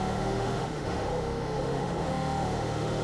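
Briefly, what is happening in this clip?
Twin-cylinder adventure motorcycle engine running while being ridden.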